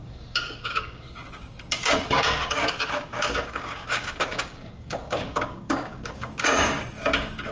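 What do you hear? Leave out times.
Exhaust pipe of a 1998 BMW Z3 being worked loose by hand from its rubber hangers: irregular metal clinks, knocks and scraping as the section is pulled and shifted.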